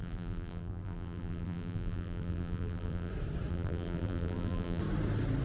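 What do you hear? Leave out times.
Street ambience dominated by a steady low rumble of road traffic.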